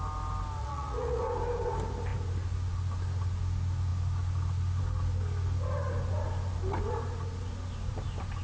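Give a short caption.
Steady low electrical hum.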